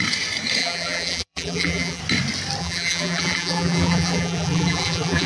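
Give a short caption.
Fingers picking roasted fish apart on a metal plate: faint scattered clicks and light taps of fingertips and fish bones against the metal.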